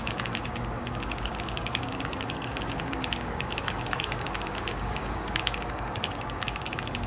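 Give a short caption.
Steady fast typing on a mechanical keyboard with lubed Tribosys 3204 switches, a carbon half plate and stabilizers lubed with Super Lube: a continuous stream of key clacks with a few short pauses.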